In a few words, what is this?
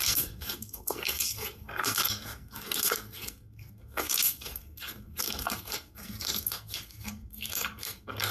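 slime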